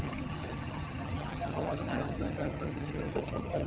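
Overlapping voices of a crowd of bystanders talking over a steady low rumble.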